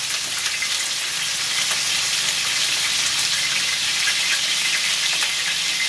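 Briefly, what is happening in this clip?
Minced meat frying in hot fat in a large iron pan.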